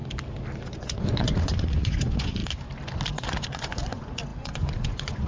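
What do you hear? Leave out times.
Wind rumbling on the microphone, with many irregular light clicks and taps from scrambling over jetty boulders with a fishing rod.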